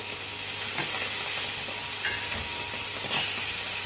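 Slices of lamb's liver sizzling steadily in a very hot pan of browned butter, with a few light clicks of metal tongs as more pieces are laid in.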